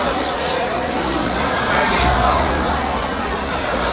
拱天宮, 苗栗縣通霄鎮 - people crowded in the alley
In the temple, people crowded in the alley